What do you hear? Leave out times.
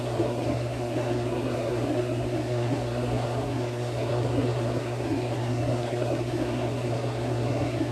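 A steady low mechanical hum with a rush of noise above it, unchanging in level.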